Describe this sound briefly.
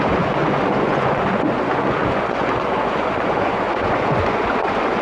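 Steady heavy rain falling.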